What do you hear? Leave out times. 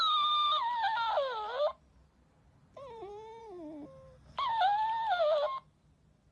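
Shiba Inu whining in long, wavering, falling whines. Each quieter whine is followed at once by a louder, higher-pitched whine of the same shape. There are two such pairs.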